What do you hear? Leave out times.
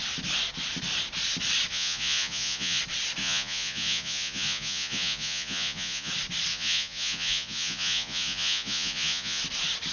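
220-grit sandpaper on a hand sanding block rubbing dry over the polyurethane primer of a car tailgate, in quick, even back-and-forth strokes.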